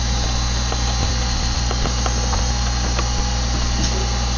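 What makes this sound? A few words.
computer mouse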